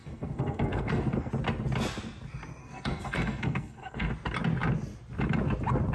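Irregular clicks and knocks of metal transfer case parts being handled and worked into place, one part being forced on by hand.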